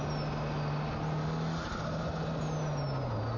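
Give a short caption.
Turbocharged 2.4-litre four-cylinder car engine pulling under acceleration.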